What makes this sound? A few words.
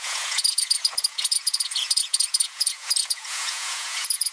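cricket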